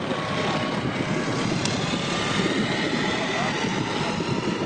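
Outdoor shoreline ambience: a steady low rumble with faint, indistinct voices.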